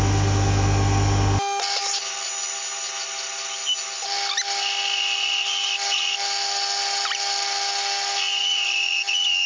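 Metal lathe centre-drilling a hub with a large centre drill in the tailstock chuck, sped up to eight times, giving a high steady whine with brief squeals from the cut. It opens with a loud low hum that cuts off abruptly about one and a half seconds in.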